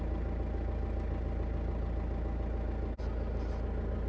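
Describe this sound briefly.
An engine idling steadily and evenly, with a few faint clicks from wheel nuts and a socket wrench.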